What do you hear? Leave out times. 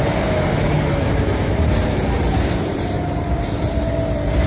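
Scania OmniCity bus heard from inside the passenger saloon: engine and drivetrain rumbling with whining tones.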